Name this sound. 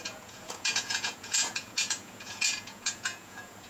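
metal flask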